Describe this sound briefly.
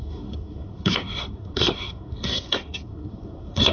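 Kitchen knife slicing an onion on a wooden cutting board.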